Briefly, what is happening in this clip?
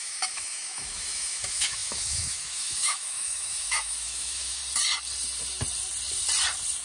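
Minced meat and mixed vegetables sizzling on a large round griddle pan over a fire.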